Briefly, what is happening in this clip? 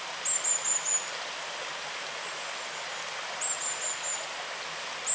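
Small stream running with a steady rush.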